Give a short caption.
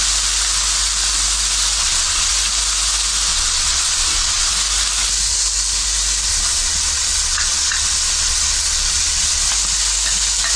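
Chopped onions and spices sizzling steadily in oil in a wok, with a spatula now and then clicking and scraping against the pan as the mixture is stirred.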